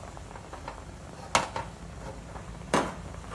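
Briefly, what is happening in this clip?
Water at a rolling boil in a stainless steel pot, a steady low bubbling, with several sharp metal clinks as a skewer and a knife poke the boiling meat and knock against the pot.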